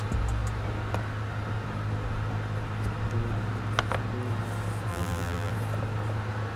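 Plastic trim tool clicking against a speedometer's metal bezel ring as it is pried loose: a few light clicks near the start and one sharper click about three and a half seconds in, over a steady low hum.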